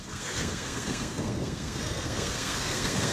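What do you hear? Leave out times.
Sea swell surging over concrete landing steps and water pouring and splashing back off them, with wind buffeting the microphone.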